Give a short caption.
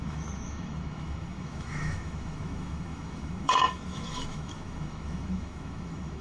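Wire whisk stirring flour gently into an egg, sugar and oil cake batter in a bowl, quietly, over a low steady hum.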